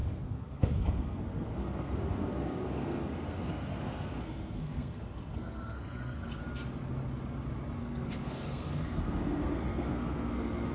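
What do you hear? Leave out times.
Front-loading garbage truck working a pickup: its diesel engine running and revving.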